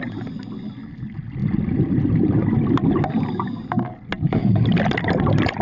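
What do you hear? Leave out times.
A scuba diver breathing through a regulator, heard underwater.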